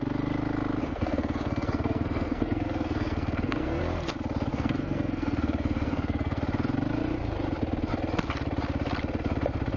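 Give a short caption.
Honda CRF450X dirt bike's single-cylinder four-stroke engine running at low revs that rise and fall, with brush scraping and clicking against the bike and rider.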